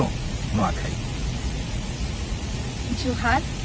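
Steady, even background hiss, broken by a few short snatches of a person's voice near the start and again shortly before the end.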